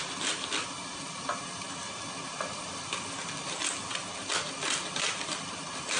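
Meat, chicken and onion frying in oil in a stainless steel pot: a steady sizzle with sharp, irregular crackles, coming thicker in the second half.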